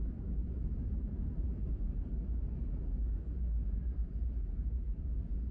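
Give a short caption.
New York City subway train running.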